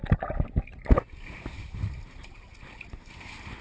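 Bath water sloshing and splashing against a GoPro's waterproof housing sitting in a tub of water, with a quick run of sharp knocks and splashes in the first second, then a quieter, steady wash of water.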